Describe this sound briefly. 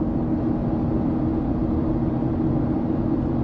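Boeing 737-800's CFM56-7B turbofan engines at climb power, heard inside the cabin from a window seat: a steady drone with a strong low hum, unchanging throughout.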